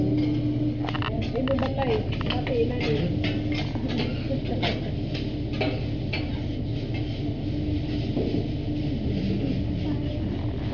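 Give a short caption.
Metal spatulas clattering and scraping on a hibachi griddle as a pile of noodles is stir-fried, with a light sizzle.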